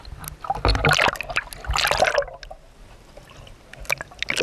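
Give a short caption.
Sea water splashing, sloshing and gurgling around a waterproof action camera as it moves at and just below the surface of small waves.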